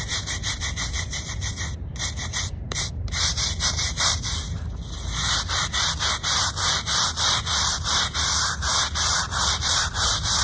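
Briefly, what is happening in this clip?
Hand-held bristle scrub brush scrubbing the face of a stone headstone in quick, rhythmic back-and-forth strokes, stopping briefly a few times.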